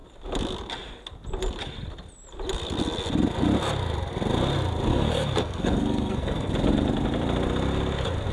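Footsteps crunching through dry leaves and twigs, sharp crackles for about three seconds, then a loud, steady low noise sets in abruptly and continues.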